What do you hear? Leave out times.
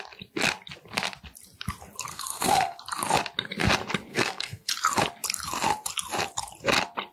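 Close-miked chewing of raw Styela plicata (warty sea squirt).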